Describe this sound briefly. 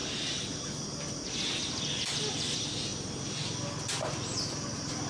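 Woodland ambience with insects chirring steadily and a low hum underneath, broken by a few sharp clicks.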